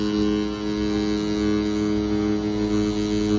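Rotary tattoo pen machine running with a steady hum while its cartridge needle pulls a line on practice skin.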